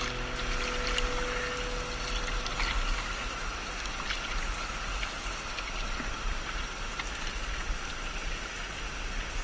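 Canoe moving on a river: water lapping and trickling against the hull, with wind rumbling on the microphone. The last piano note fades out about half a second in.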